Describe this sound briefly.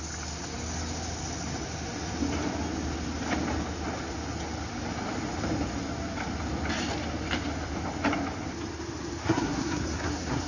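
Hyundai 210 crawler excavator's diesel engine running steadily under load.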